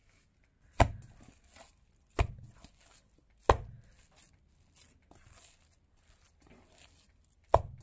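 Ground meat mixture being kneaded by hand in a stainless steel bowl: four sharp thuds as the meat is pressed and slapped down against the bowl, with soft squishing between them.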